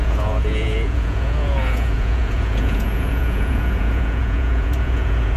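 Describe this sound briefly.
Steady low rumble of engine and road noise inside a car's cabin at highway speed, with bursts of talk at several points.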